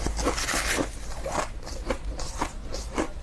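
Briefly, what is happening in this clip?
Shaved ice crunching between the teeth as it is chewed.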